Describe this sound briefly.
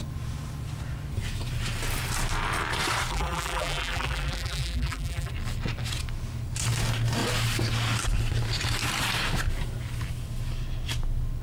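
Kitchen knife slicing through a wedge of napa cabbage kimchi on a paper-covered wooden cutting board, in runs of quick strokes, with rubbing handling sounds in between.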